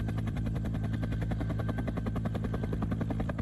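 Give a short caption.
Two-bladed Huey-type firefighting helicopter running loud at flight rotor speed on the pad, a steady rotor beat over the turbine.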